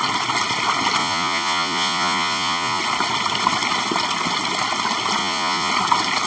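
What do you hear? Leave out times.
Small stream spilling over a boulder in a low waterfall: a steady, even splashing flow of water.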